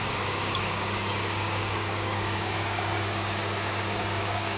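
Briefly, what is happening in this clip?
Small electric desk fan running steadily: a low motor hum under the rush of air. A couple of light ticks come as a kitten's paw touches the fan's front grille.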